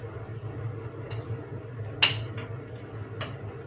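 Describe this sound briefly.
A spoon clinking and scraping against a bowl and a burger mould as chickpea mixture is spooned in and shaped: scattered sharp taps, about ten in all.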